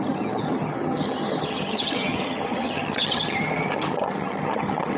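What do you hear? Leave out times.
Birds chirping in short clusters now and then over a steady outdoor background hiss.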